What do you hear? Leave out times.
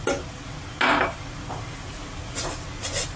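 A drinking glass knocked down onto a granite countertop: a light click.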